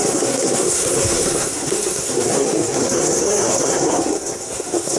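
Strong gale-force wind buffeting the microphone: a loud, rough rushing that swells and eases, dropping back a little near the end.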